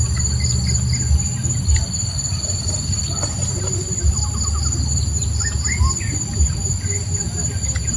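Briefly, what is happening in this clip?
Chorus of insects shrilling steadily in several high-pitched bands.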